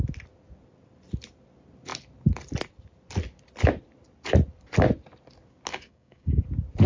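Glitter slime squishing with short sticky pops and clicks as hands press a soft yellow lump down into it: about a dozen irregular pops, the loudest near the end.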